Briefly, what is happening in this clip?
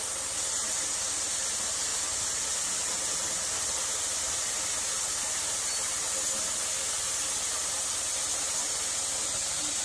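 Industrial hammer mill and its discharge conveyor running steadily while breaking up spent shotgun shells, a loud continuous mechanical noise with a strong high hiss and a rumble underneath.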